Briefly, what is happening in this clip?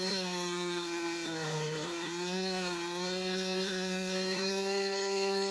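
Husqvarna 359 two-stroke chainsaw running at high revs while cutting through a log.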